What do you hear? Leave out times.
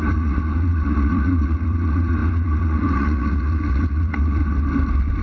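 Wind buffeting the camera's microphone at speed on a fast road descent, a steady low rumble with a faint constant whistle-like tone above it.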